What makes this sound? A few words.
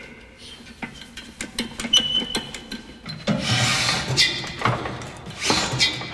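diesel engine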